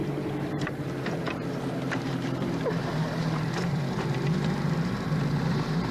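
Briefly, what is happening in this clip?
Small outboard motor running at low throttle, its pitch wavering a little, with a few sharp clicks and knocks.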